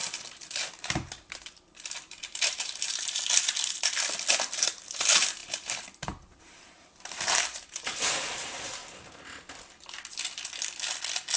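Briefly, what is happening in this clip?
Foil wrappers of Bowman baseball card packs torn open and crinkled by hand, in irregular rustling bursts, with a few soft knocks as packs or card stacks are set down on the table.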